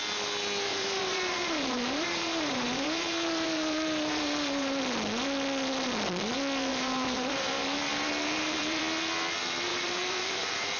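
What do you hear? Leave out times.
In-car sound of a Fury racing car's engine running hard on track.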